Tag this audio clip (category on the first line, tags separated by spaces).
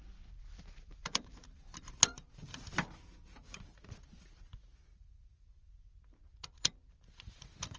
Sound effects > Vehicles
115 2003 2003-model 2025 A2WS August Ford Ford-Transit France FR-AV2 Mono Old Single-mic-mono SM57 T350 Tascam Van Vehicle